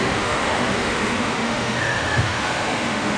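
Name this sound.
vacuum cleaner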